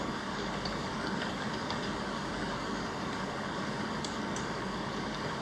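Scattered faint clicks of computer keyboard keys being pressed as a password is typed, over a steady hiss.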